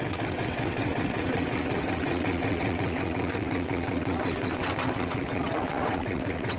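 Potato-harvesting machinery running steadily: an engine's even hum with a steady drone, and a single sharp clank about five and a half seconds in.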